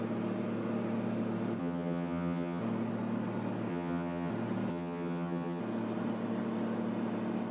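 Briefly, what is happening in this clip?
Cockpit noise of a Pilatus PC-12's single Pratt & Whitney PT6A turboprop engine and propeller in flight.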